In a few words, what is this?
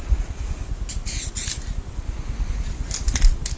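spray can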